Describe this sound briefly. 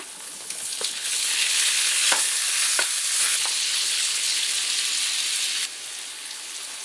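Chicken leg sizzling in hot oil as it pan-fries in a cast-iron skillet.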